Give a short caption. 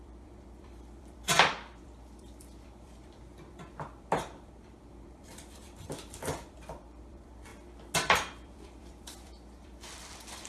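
Chinese cleaver chopping chicken wings on a cutting board.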